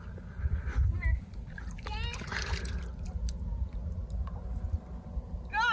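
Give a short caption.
Lake water sloshing and splashing around the legs of someone wading knee-deep, under a steady low rumble, with a few short voice sounds.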